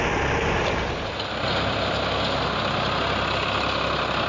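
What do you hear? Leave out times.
Eicher 551 tractor's three-cylinder diesel engine running steadily while it drives a round baler picking up straw.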